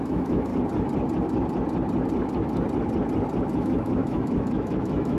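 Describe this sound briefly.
Small boat engine idling with a steady, even pulse.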